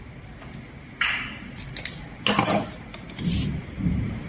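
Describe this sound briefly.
Handling noise as a braided rope is picked up and turned in the hands beside the sewing machine.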